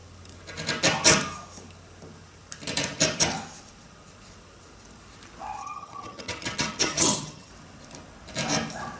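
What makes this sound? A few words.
wood chisel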